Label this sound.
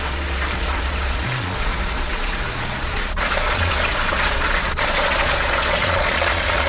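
frying pan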